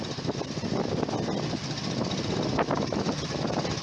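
Motorbike engine running while riding along a dirt street, heard from on the bike with wind on the microphone and a few sharp knocks about three seconds in.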